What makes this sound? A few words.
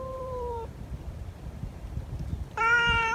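cat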